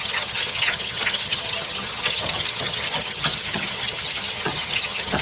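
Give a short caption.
Irregular sharp clicks and pops come from the frying pan while the oil heats.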